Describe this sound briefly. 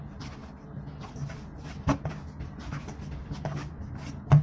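Hands kneading and pressing glutinous rice dough in a stainless steel bowl.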